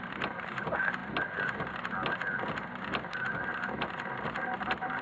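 Heavy rain falling, with many irregular sharp taps of drops striking close by over a steady wash of rain.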